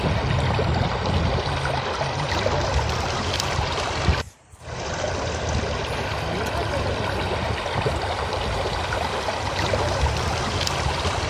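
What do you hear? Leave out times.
Mountain stream flowing steadily over rocks.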